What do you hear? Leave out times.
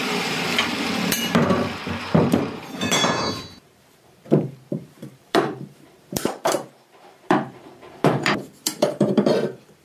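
Steel tube chair frame being handled and worked on a wooden workbench.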